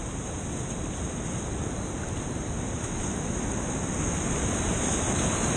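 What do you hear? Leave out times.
Whitewater rapids rushing around a kayak.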